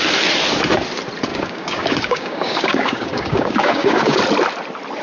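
River water sloshing and splashing in irregular bursts close by.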